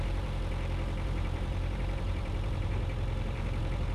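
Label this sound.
excavator engine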